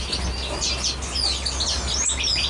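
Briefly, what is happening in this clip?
A mixed flock of small exotic aviary finches chirping.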